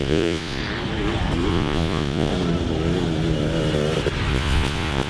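Motocross sidecar outfit's engine revving hard, its pitch rising and falling as the throttle is worked around the track.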